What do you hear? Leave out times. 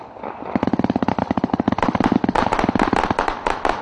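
Dominator 192 Proof 500-gram firework cake firing. It goes off in several waves: stretches of steady hiss from rapid shots give way to dense crackling and many sharp cracks from the bursting stars.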